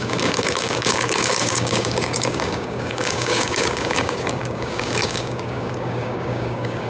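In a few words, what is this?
plastic wrapper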